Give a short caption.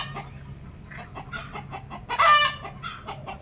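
A chicken calling over and over.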